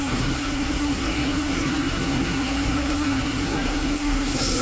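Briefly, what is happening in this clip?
Steady hum of running equipment and ventilation, with one constant low tone throughout.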